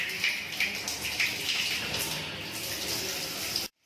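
Overhead rain shower running, water spraying down onto a thin plastic raincoat in a steady hiss. The sound cuts out abruptly for a moment near the end.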